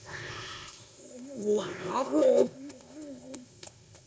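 Wordless human voices: drawn-out, wavering vocal cries with no words, loudest a little past two seconds in, after a short rustle near the start.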